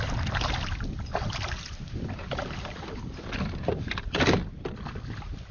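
Kayak on open water: small splashes and knocks against the hull, with a louder knock about four seconds in, over a steady low rumble of wind on the microphone.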